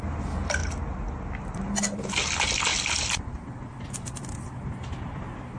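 Thick, creamy drink poured in a thin trickling stream, first into a metal cocktail shaker and then from the shaker into a glass mug, with a louder, hissier stretch of pouring about two seconds in.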